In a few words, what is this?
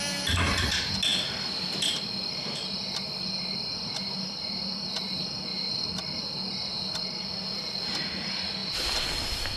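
crying, insects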